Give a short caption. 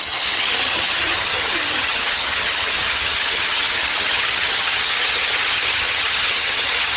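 Steady hiss of a thin waterfall spilling down a rock face into a pool.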